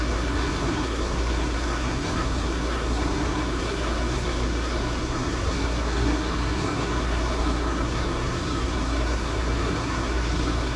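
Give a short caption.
An engine running steadily at a constant speed, its pitch and loudness unchanging.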